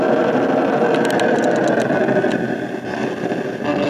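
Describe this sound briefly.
RadioShack portable radio used as a ghost box, sweeping through the FM band.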